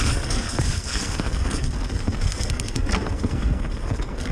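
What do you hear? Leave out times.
Wind buffeting the microphone of a camera riding on a mountain bike at speed down a muddy trail, with continuous tyre rumble and frequent rattling knocks from the bike over roots and ruts.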